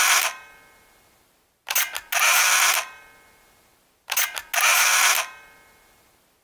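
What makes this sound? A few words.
camera shutter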